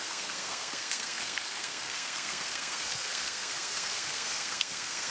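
Steady rushing of water from a stream and waterfall in a rocky gorge: an even, hissing wash of sound with a few faint ticks.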